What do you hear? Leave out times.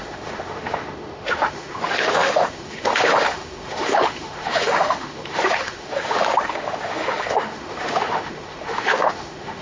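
A swimmer's strokes cutting through water.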